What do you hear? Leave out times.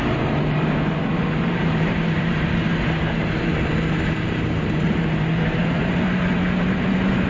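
2009 Yamaha Vector snowmobile's four-stroke three-cylinder engine running under way on the trail, over a constant rush of track and air noise.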